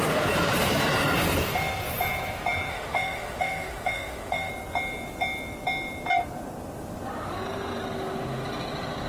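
E353 series limited express train running past at speed until about one and a half seconds in. Then the railroad crossing's warning bell rings about twice a second and stops about six and a half seconds in as the crossing clears.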